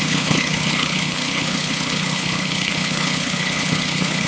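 One-cylinder four-stroke Briggs and Stratton engine, a riding-lawnmower engine, running steadily under load from a water brake dynamometer while the brake's water valve is opened a little more to raise the load.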